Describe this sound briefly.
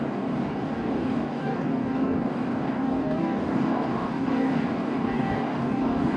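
Off-road vehicle driving across open desert.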